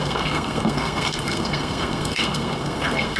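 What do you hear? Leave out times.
Wet eating sounds of rotisserie chicken: chewing, and meat and skin being torn apart by hand, as short scattered squishy clicks and smacks.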